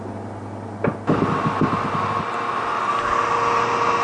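Low, quiet hum; about a second in, a few clicks, then the steady whir of the electric motor spinning the magnet drum, with a faint steady whine, slowly growing louder.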